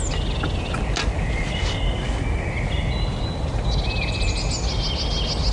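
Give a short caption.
Several songbirds singing and calling one after another over a steady low background noise.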